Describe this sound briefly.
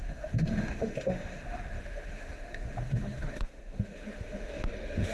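Water heard underwater through a camera.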